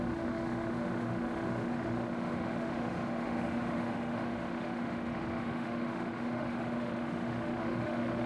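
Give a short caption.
Bizon Super Z056 combine harvester running steadily under load: engine and threshing machinery droning as the pickup header feeds swathed borage into the machine.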